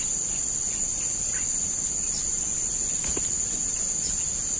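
A steady, high-pitched chorus of insects, a continuous even drone with no pauses.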